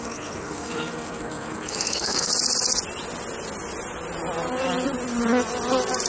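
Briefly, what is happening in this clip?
Summer meadow insects.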